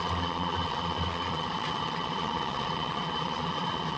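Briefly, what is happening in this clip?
A motor running steadily, with an uneven low throb under a steady high whine.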